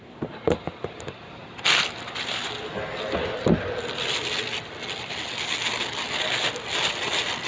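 A few knocks and bumps of a phone being handled, then a thin plastic bag crinkling and rustling steadily as a hand reaches into it.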